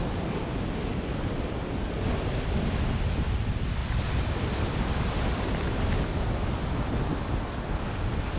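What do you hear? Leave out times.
Surf washing onto a sandy beach, steady and unbroken, with wind buffeting the microphone as a constant low rumble.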